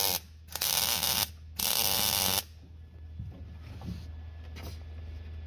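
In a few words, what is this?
welder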